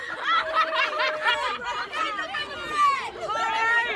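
A group of teenagers' voices, chattering and calling out over one another, high-pitched and excited.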